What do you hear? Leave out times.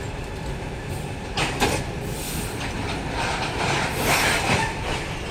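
A passenger train's coaches roll past slowly as it brakes into a station, the rolling noise gradually dying down as it slows.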